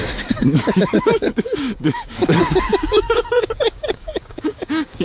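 People's voices talking and laughing, with no clear words.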